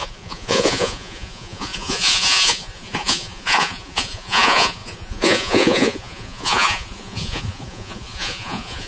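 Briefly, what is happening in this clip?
Cleaver chopping and trimming fresh bamboo shoots: a run of sharp, irregular chops and cracks, a few of them longer rasping strokes.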